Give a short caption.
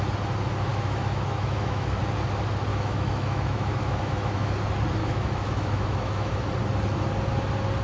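Bizon Rekord Z058 combine harvester's diesel engine starting up.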